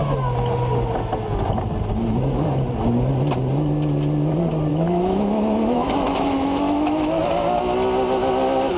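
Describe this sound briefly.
BMW M3 engine in a TMC off-road competition car, heard from inside the cabin, revving hard on a stage with its pitch rising and falling through throttle and gear changes.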